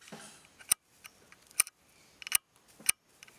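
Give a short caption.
Long-tailed macaques giving short squeaky gliding calls.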